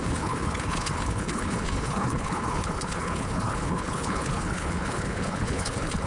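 A car driving at speed, heard from inside the cabin: steady road and engine noise with scattered sharp ticks.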